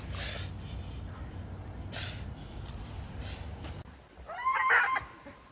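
A dog whines loudly in a high, wavering cry about four and a half seconds in, with a brief smaller whimper near the end, protesting at being lifted out of the water. Before it come three short hissing puffs over a low rumble.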